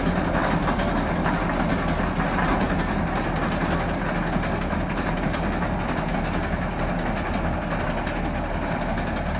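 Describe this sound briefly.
Tractor engine running steadily at a constant speed, a continuous mechanical din with a low hum underneath that never stops or changes.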